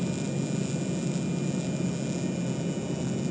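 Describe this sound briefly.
TIG welding arc buzzing steadily on cast aluminum as a fillet weld is run with hand-fed 4043 filler rod.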